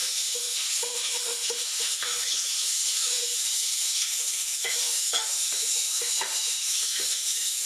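Sliced onions and whole spices frying in oil in a large stainless-steel pot: a steady sizzle, with a wooden spoon stirring and scraping against the pot and knocking on it now and then.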